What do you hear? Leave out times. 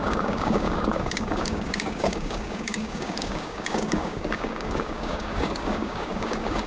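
Calibre Triple B mountain bike rolling over a dry dirt woodland singletrack: a steady rumble of knobby tyres on the dirt with the bike rattling, and scattered sharp clicks and ticks.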